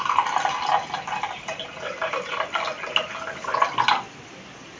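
Water poured from a stainless steel jug into a drinking glass, a faint trickling fill that stops about four seconds in.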